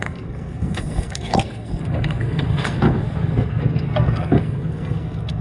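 A boat's motor runs with a steady low hum. Scattered clicks and knocks of gear being handled in the boat sound over it.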